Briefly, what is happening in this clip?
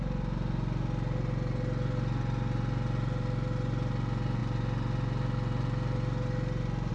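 Genmax GM10500iETC tri-fuel inverter generator's 458 cc four-stroke engine running steadily on natural gas.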